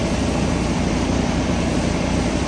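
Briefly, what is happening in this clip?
An engine running steadily at constant speed, under the hiss of water spraying from a hose wand onto an asphalt shingle roof.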